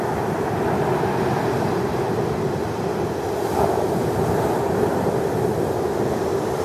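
Large surf from offshore storms breaking, a continuous loud rush of noise, with wind buffeting the microphone.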